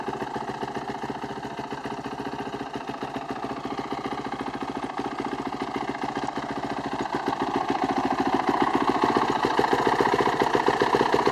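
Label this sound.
motorcycle engine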